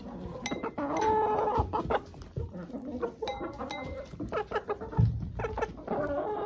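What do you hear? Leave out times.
Several domestic hens clucking, short calls following one another throughout.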